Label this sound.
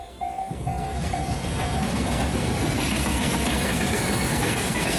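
freight train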